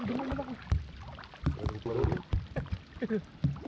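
Shallow seawater splashing and sloshing as a gill net is hauled in by hand through the water, with many short sharp knocks and splashes. Indistinct voices break in now and then.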